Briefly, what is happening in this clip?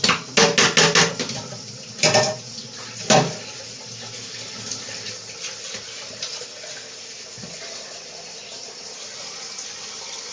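Kitchen tap running cold water to soak gelatin sheets, a steady low rush.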